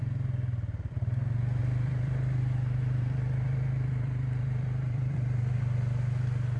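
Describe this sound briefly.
Polaris ATV engine running steadily under way, with a few brief throttle lifts where the engine note dips before picking up again.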